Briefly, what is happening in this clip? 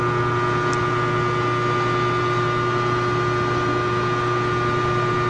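Steady electrical hum made of several constant tones.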